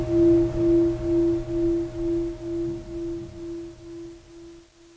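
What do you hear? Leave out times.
A Buddhist bowl bell ringing out.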